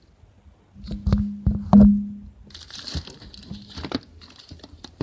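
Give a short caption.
Clear plastic bags crinkling and rustling, with clicks and clinks of metal pocket lighters, as a bin full of bagged vintage lighters is rummaged through.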